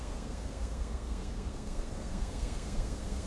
wind in fortifications, Smiltyne, Lithuania
windy day as heard from the remains of old german fortification